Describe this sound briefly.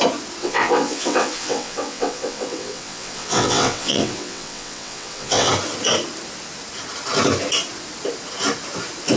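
Hand-pushed carving chisel paring very hard keyaki (zelkova) wood in short, irregular scraping strokes with pauses between, during the finishing cuts of a carved scroll.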